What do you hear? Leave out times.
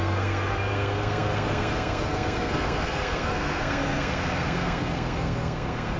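Yamaha M-Slaz's single-cylinder 150 cc engine running under a rider on the road, its pitch rising and falling several times as the bike speeds up and slows. A steady rush of wind and road noise runs underneath.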